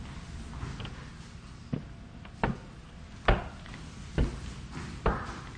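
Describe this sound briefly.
Objects being set down one after another on a cloth-covered table.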